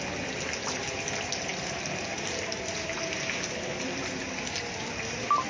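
Steady rain falling, with the patter of drops on wet ground and surfaces. There is a single sharp click about five and a half seconds in.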